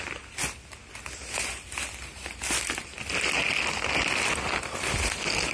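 Footsteps through forest grass and leaf litter: a few scattered twig cracks, then a longer spell of rustling and crunching undergrowth from about three and a half seconds in.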